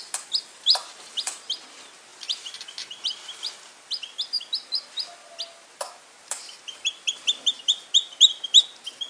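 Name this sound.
chick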